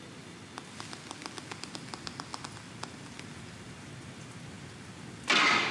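Kyudo bow (yumi) loosing an arrow: one sudden sharp snap of the bowstring about five and a half seconds in, dying away over half a second. Before it, a run of faint ticks, about four a second, for a couple of seconds.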